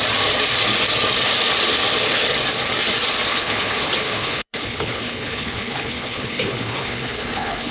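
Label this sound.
frying food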